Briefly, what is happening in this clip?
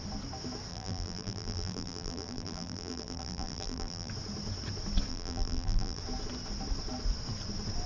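Insects shrilling in one steady, high, unbroken drone.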